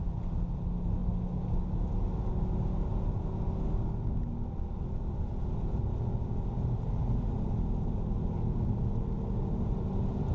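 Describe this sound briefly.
Fiat Stilo Abarth's five-cylinder engine running hard on a lap, heard from inside the car over a steady low rumble.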